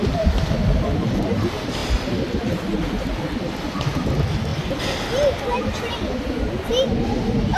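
Indistinct talking, too faint or jumbled to make out, over a steady background rumble.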